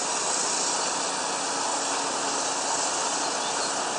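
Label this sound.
traffic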